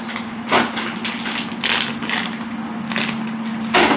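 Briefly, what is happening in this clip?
A large cardboard TV carton being handled and opened.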